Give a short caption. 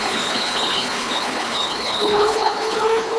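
SA134 diesel railbus running into a station platform.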